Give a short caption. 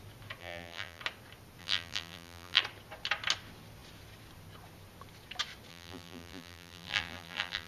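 Light, irregular metallic clicks and taps from a rocker arm being worked into place against the valve stem and solid lifter (lash adjuster) under the camshaft of a Chrysler 4.7 V8 cylinder head.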